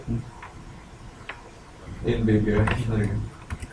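A man's low, drawn-out voice sound of about a second, midway, with a few sharp keyboard clicks near the end as code is being edited.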